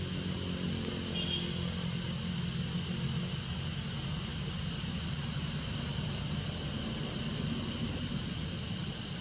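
A steady low engine drone with a steady high hiss over it.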